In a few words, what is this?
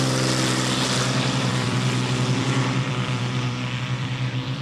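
light aircraft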